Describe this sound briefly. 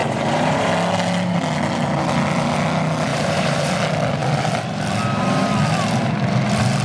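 Several demolition derby cars' engines revving hard and unevenly as they push against one another in the dirt.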